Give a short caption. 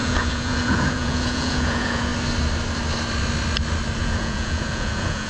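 Motorcycle engine running under way, with heavy wind rumble on the microphone.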